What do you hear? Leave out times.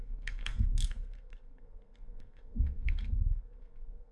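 Socket ratchet wrench clicking in several short runs of rapid clicks as its handle is swung back between turns, loosening the clicker nut on a fishing reel's brass side plate. A few dull knocks fall between the runs.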